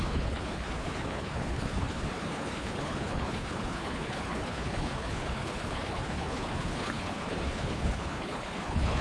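Wind gusting on an action camera's microphone over a steady rushing outdoor hiss.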